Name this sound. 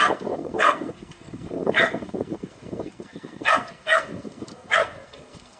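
dog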